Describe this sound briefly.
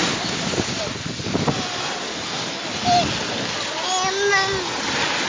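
Small sea waves breaking and washing over the sand at the water's edge.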